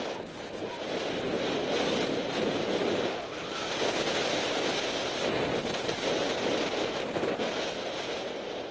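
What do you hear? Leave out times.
Wind rushing over the microphone of a camera on a cyclocross rider in motion, mixed with the constant rattling and knocking of the bike and camera over rough ground.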